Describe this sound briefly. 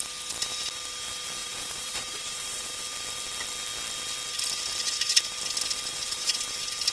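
Steady electrical hum with hiss, broken by scattered faint clicks.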